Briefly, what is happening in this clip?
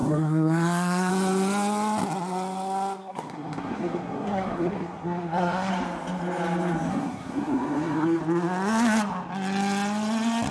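Rally cars at full speed on a stage. The engine pitch climbs and drops again and again as the drivers go through the gears and lift for the corners.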